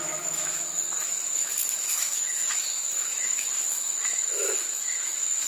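Rainforest insects keeping up a steady, high-pitched one-tone drone, with a few faint clicks scattered through it. A low held note fades out in the first second and a half.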